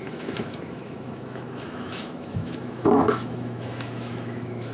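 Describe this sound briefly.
Small sharp clicks and taps from handling a small circuit board and the leads of a ceramic capacitor being fitted into it: about five clicks.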